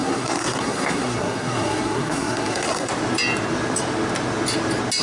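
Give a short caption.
Metal parts clinking and clattering as a refrigeration condenser fan motor, its mounting bracket and fan blade are handled and taken off.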